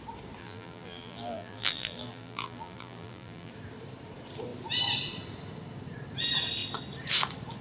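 A baby macaque chewing on a stick: scattered small clicks and crunches. Two short high-pitched animal calls sound about five and six seconds in, and a sharp click comes near the end.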